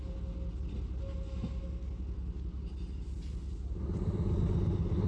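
Lxd2 narrow-gauge diesel locomotive's engine running with a steady low rumble, growing louder about three and a half seconds in as it throttles up.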